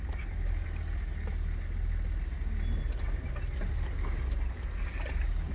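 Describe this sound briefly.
Off-road vehicle climbing a rocky trail: a heavy, uneven low rumble of engine, drivetrain and buffeting, with scattered knocks and clunks.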